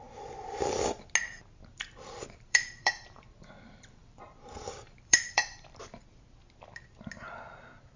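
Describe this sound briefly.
Metal teaspoon clinking against a ceramic mug, some strikes ringing briefly, between slurps as hot tea is sipped off the spoon, over and over at irregular intervals.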